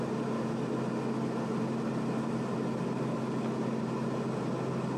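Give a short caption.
Steady cockpit drone of a Beechcraft King Air B200 in flight: its twin Pratt & Whitney PT6A turboprops and propellers give a constant low hum over an even rush of air and engine noise.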